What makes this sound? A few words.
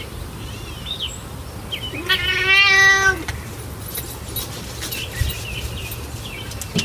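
cat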